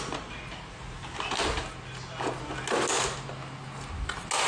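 Hollow knocks and clatter of plastic ride-on toy trucks bumping together on a tile floor: several separate knocks, the loudest about three seconds in, over a steady low hum.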